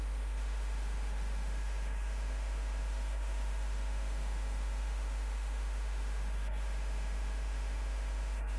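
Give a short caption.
Steady electrical mains hum, pitched at about 50 Hz with a dense stack of evenly spaced overtones. No voices are heard over it.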